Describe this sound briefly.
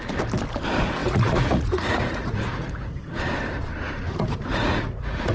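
Water splashing and streaming off a heavy wire-mesh fish trap as it is dragged up against a wooden dock, with scattered knocks and scrapes of the wire mesh and pole.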